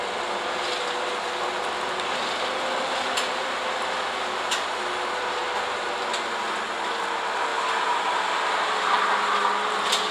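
Inside an Isuzu city bus under way: a steady drone of engine, drivetrain and road noise with a faint whine that wavers a little in pitch. Several short, sharp rattles from the cabin fittings stand out, a little louder near the end.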